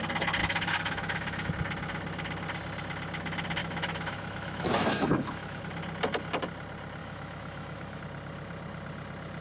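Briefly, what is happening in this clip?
Mahindra compact tractor's diesel engine running steadily as its front loader forks lift one end of a wooden dock, a little louder while lifting.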